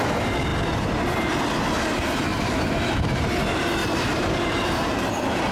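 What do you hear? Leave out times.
Double-stack intermodal container cars of a freight train rolling past at speed: a steady, loud rumble of steel wheels on rail, with clicking and clatter from the wheels and faint wheel squeal.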